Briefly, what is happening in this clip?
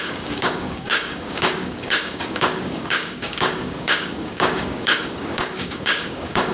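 Hand hammer striking a leaf-spring steel blade on a steel post anvil.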